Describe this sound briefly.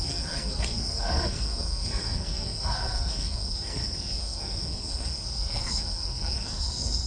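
Insects singing in a steady chorus, one unbroken high-pitched buzz with a low rumble beneath it.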